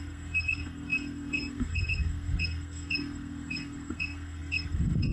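Vacuum suction massage machine giving a run of short high beeps as its control knob is turned, over the steady low hum of its vacuum pump, with a tone that switches on and off in spells of about a second as the machine cycles suction and release. Near the end comes a brief burst of low rumbling noise.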